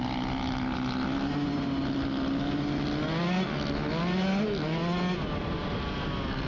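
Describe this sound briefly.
Dirt bike engine running at a steady speed over a wind-buffeted rush.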